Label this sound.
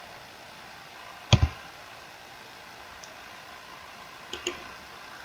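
computer mouse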